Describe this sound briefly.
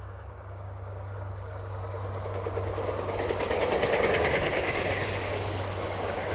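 A train passing close by.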